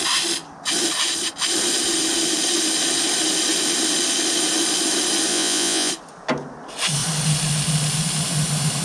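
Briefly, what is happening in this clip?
Aerosol can of engine storage fogging spray hissing as it is sprayed down into an engine's open spark plug holes to coat the cylinders for storage. A few short bursts.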